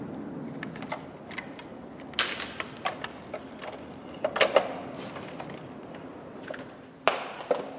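Hands working on parts in a car's engine bay: irregular clicks and knocks of plastic and metal pieces being handled and set down, a few of them sharper and louder.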